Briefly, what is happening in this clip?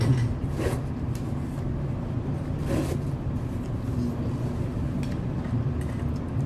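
Metal chopsticks clicking and scraping now and then against a ceramic bowl while eating, over a steady low hum.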